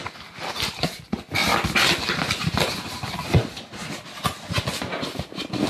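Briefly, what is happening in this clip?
Unboxing handling noise.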